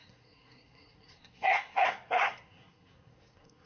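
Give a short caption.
A dog barking in short bouts: two barks.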